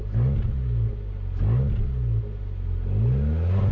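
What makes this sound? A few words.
car exhaust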